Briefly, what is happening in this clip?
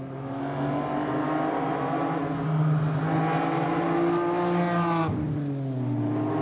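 E46 BMW M3's straight-six engine revving hard through the gears at racing pace, its pitch climbing and falling again and again as it shifts and brakes.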